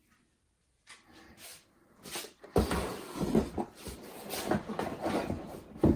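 Cardboard packaging being handled: an inner cardboard box scraping and rubbing against the shipping carton and its foam inserts, with several sharp knocks. It is nearly silent at first, and the handling starts about two and a half seconds in.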